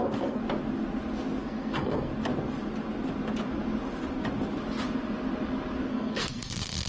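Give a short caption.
Hobart Handler 140 MIG welder tacking a steel patch plate onto a car's firewall with the stop-and-start method.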